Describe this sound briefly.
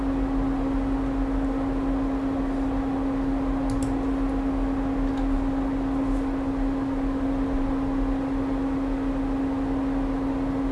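Steady electrical hum held at one low pitch, with a few faint clicks.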